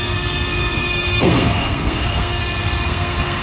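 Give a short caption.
Hydraulic bifold hangar door opening, its drive running with a steady hum.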